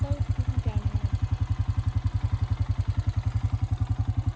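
Quad ATV engine running steadily, with an even, fast, pulsing beat.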